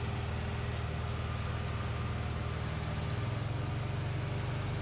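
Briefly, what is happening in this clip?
John Deere 4440 tractor's turbocharged six-cylinder diesel running steadily while pulling a hay mower through a field of clover, the engine's low drone mixed with the mower's running noise.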